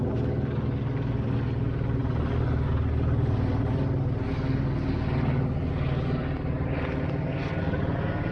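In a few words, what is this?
engine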